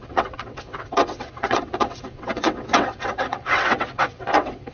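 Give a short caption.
Parts of a T. Cohn tin dollhouse being handled: irregular clicks, taps and light scraping of thin sheet metal as the roof is lifted and eased back into place.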